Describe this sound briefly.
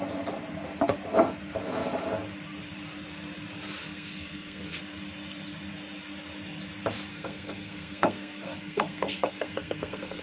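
Kitchen clatter.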